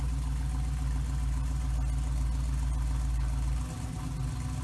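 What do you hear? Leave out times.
Small-block Chevy 350 V8 in a hot rod running at idle through short open exhaust pipes, a steady low note.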